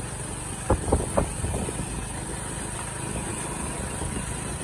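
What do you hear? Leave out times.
Hero Splendor single-cylinder four-stroke motorcycle engine running steadily under way, a low rumble.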